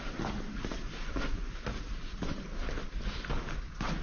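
Footsteps walking at a steady pace, about two steps a second, along the floor of a salt-mine tunnel.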